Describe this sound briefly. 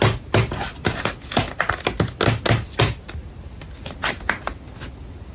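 Fingernails tapping and scratching on the Barbie Pop Reveal packaging, with the package being handled.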